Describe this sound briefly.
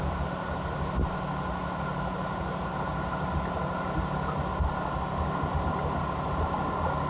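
Muffled underwater sound picked up by an action camera: a steady low hum with irregular dull knocks.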